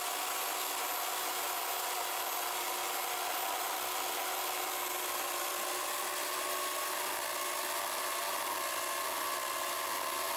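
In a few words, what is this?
chainsaw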